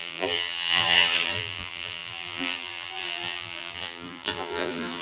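Metal spoon stirring shredded cabbage and peas in a metal pan: the vegetables rustle and the spoon scrapes the pan, with one sharp knock about four seconds in.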